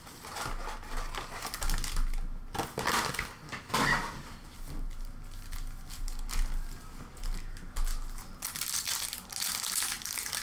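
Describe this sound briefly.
A hockey card blaster box and its foil packs being torn open by hand: crinkling wrappers and ripping cardboard in irregular bursts, with a few sharp tears.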